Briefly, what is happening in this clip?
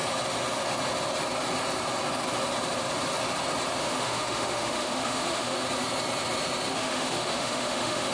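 Sparx automatic skate sharpener running, its grinding wheel grinding along a steel skate blade with a steady whirring grind. A few short sharp clicks sound over it.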